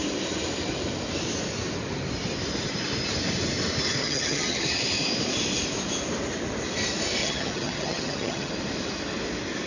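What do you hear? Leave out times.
Double-stack intermodal container train rolling past, its steel wheels rumbling on the rails.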